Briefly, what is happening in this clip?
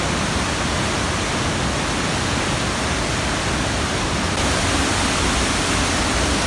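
Waterfall plunging through a narrow rock gorge.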